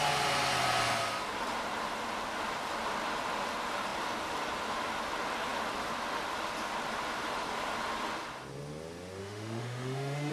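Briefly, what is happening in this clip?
2021 VW Golf GTI Mk8's stock 2.0-litre turbocharged four-cylinder on a chassis dyno. Its note falls as it slows from a run.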